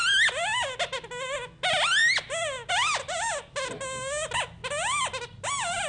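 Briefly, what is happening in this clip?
Chicken-shaped squeaky toy squeaking over and over as a Labrador puppy chews on it, in quick high squeals that slide up and down in pitch.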